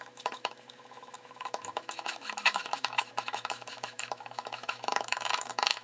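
A metal spoon stirring sourdough starter being fed with flour and water in a glass jar, scraping and clicking against the glass in quick, uneven strokes as the flour lumps are worked out.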